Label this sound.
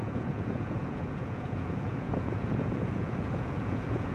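car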